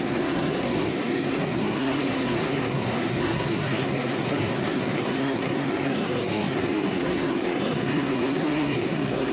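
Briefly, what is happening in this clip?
Heavy engine-room machinery running steadily: a loud, even drone with several steady hums under a wide hiss, from the running engine and its gearbox.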